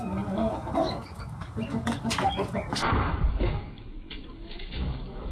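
Rooster clucking in short low calls, with a few sharp knocks, during the first half; after that mostly a low rumble of handling noise on the microphone.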